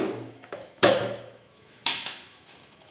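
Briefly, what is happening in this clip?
Electric blender pulsed to grind lemon peel.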